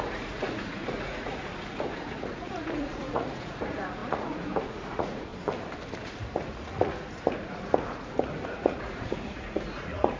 Den Haag, Nederlands - Bar terraces
Grote Markt. On a very sunny Saturday afternoon, the bar terraces are absolutely completely busy ! Happy people discussing and drinking.
30 March 2019, ~14:00